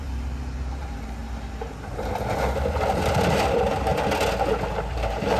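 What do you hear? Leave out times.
Heavy earthmoving machinery at work: a diesel engine runs low throughout.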